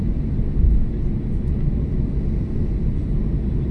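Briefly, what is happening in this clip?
Cabin noise of a Boeing 737-800 taxiing, heard from a window seat by the wing: its CFM56 turbofan engines and the rolling airframe make a steady low rumble that swells briefly now and then.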